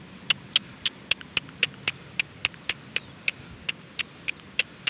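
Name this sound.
water tapping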